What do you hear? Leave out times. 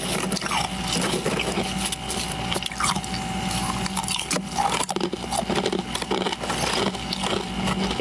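Close-miked crunching and scraping of powdery refrozen freezer frost as it is dug out and eaten, a dense crackle of small crunches throughout, over a steady faint hum.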